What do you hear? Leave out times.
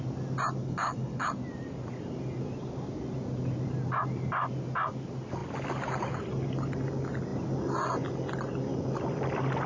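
Egyptian geese and their goslings calling close up: short honks in groups of three early on.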